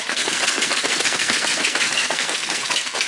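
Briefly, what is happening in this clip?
Pink plastic shaker bottle being shaken hard, a fast continuous rattle, to mix creatine and beta-alanine powder into water.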